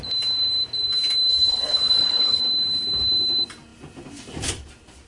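Door-closing warning beep on board a Heuliez GX337 electric bus: one steady high tone held for about three and a half seconds, then a single thump about a second after it stops.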